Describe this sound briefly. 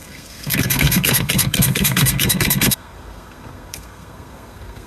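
WRD Orange Bat glass-removal winder being handled and pressed onto the inside of a windshield.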